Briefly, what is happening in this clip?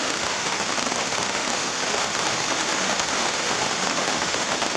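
Steady rain falling on wet ground and puddles: an even, unbroken hiss of many drops.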